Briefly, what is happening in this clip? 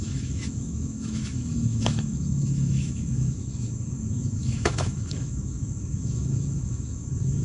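Crickets trilling steadily at one high pitch over a low rumbling background.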